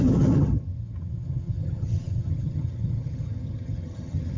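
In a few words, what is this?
balloon burner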